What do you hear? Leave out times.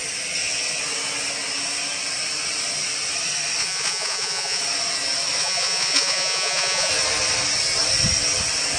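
Dromida Ominus micro quadcopter's four motors and propellers whining steadily in flight.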